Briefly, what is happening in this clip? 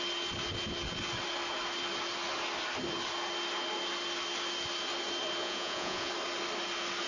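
Vacuum cleaner running steadily, its hose nozzle moving through a cat's fur, with a steady whine over the rush of air.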